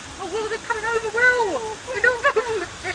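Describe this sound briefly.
Greylag goose calling: a quick series of short calls that rise and fall in pitch.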